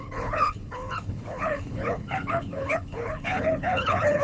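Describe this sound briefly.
A pack of beagles baying together on a rabbit's scent line, many hound voices overlapping.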